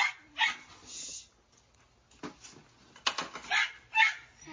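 A dog barking in short, sharp, high-pitched barks, about eight of them at uneven intervals. It is the piercing bark of a dog held back from jumping on the people, barking at them for attention.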